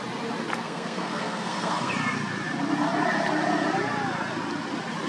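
Steady outdoor background noise with indistinct voices, and a few faint short pitched calls around the middle.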